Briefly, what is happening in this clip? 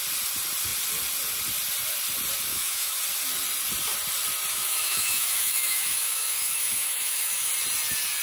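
Handheld angle grinder with an abrasive cut-off disc cutting through a steel gun barrel: a steady, high grinding with the motor's pitch wavering as it is loaded in the cut.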